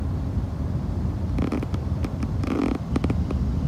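Low, steady outdoor rumble, with a few brief rustles and clicks about halfway through and again shortly after.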